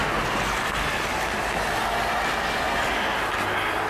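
Steady outdoor background noise, with a short sharp sound at the very start and a faint click about a second in.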